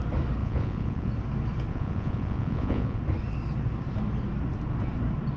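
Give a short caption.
Kintetsu limited express train running past on the adjacent track: a steady low rumble of motors and wheels, heard from the cab of a standing train.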